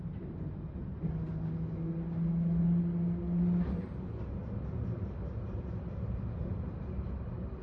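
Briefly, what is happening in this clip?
London Underground 1972 Stock Bakerloo line train heard from inside the carriage.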